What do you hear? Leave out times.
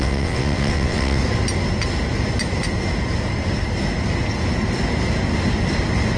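Steady, loud machinery drone of a ship's engine room, with constant high-pitched tones running through it; no separate tool or hand sounds stand out.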